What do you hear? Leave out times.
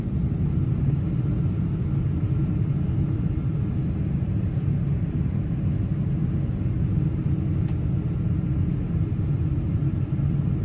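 Steady low rumble inside the cabin of a Boeing 777-200ER on approach to land, from its Rolls-Royce Trent 892 engines and the airflow over the wing, with faint steady tones above it.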